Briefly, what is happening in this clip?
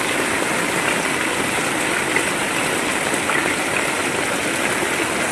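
Heavy rain falling steadily, with runoff from the roof edge pouring in a thick stream onto the ground: an even, unbroken rush of water.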